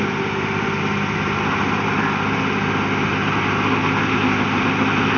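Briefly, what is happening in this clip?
Farm tractor's diesel engine running steadily while its hydraulic tipping trolley is raised to dump a load of soil.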